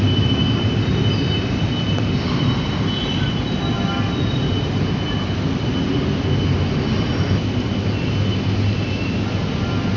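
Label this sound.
traffic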